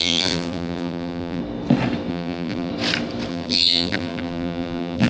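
Rustling of citronella-scented geranium sprigs and crinkling of a clear plastic bottle as the leaves are handled and pushed into it. There are a few short rustles, a click about one and a half seconds in and a cluster of clicks and rustles near the end.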